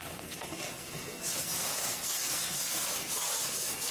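Paintbrush scrubbing red glaze over a wetted, cracked textured-plaster wall. Several scrubbing strokes swell and fade in turn.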